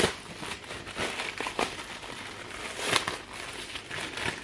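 Thin clear plastic packaging crinkling and crackling as it is pulled open and peeled off a pre-made pizza base, in uneven bursts, loudest just after the start and again about two and a half seconds in.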